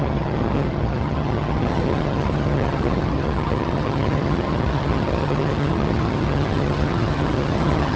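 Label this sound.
rushing water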